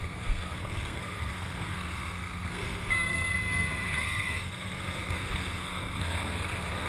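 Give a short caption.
Wind rushing over a helmet-mounted camera and water hissing and slapping beneath a rider towed behind a ski boat, with gusts thumping on the microphone.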